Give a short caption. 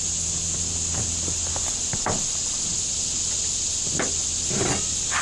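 Steady high-pitched insect chorus, with scattered footsteps and a few sharp knocks on plywood roof sheathing as a man walks and works on the roof.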